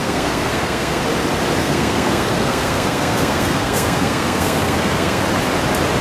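Steady rush of fast-flowing river water, an even, unbroken roar with a few brief higher splashes.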